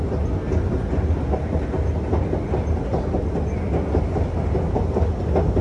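Metro station escalator running: a steady low rumble with a fast, irregular clatter from the moving steps.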